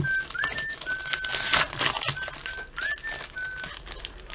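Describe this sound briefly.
Foil wrapper of a trading-card pack crinkling and tearing as it is pulled open by hand.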